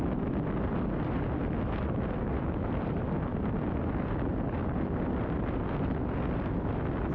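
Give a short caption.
Steady, loud rushing noise, like wind buffeting the microphone over a low rumble, unbroken and even in level.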